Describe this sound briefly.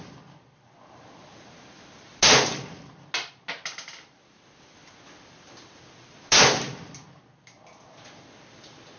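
1953 Tula SKS semi-automatic rifle firing 7.62×39mm rounds.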